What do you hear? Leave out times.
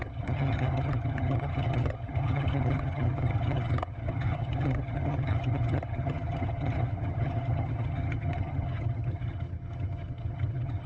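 Steady rush of wind and road rumble picked up by a bicycle's seat-post-mounted GoPro Hero 2 while riding, loud, continuous and without breaks, with a constant low drone.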